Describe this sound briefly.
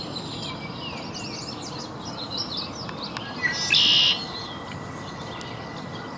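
Several wild songbirds chirping and singing over steady outdoor background noise.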